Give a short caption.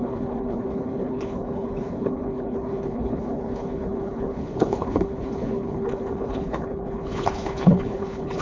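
A kayak under way while trolling: a steady hum holding one constant tone, with water running along the hull.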